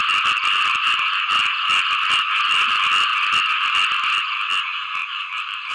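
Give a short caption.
A dense chorus of small frogs (khiat i-mo) giving mating calls: many rapid clicking, rasping notes run together into a continuous pulsing din.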